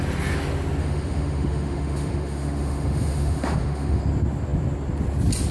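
Steady low background hum with a few faint clicks from a telescoping pole pruner being handled, about three and a half and five and a half seconds in.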